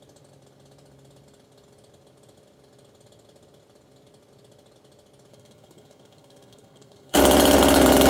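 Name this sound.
chainsaw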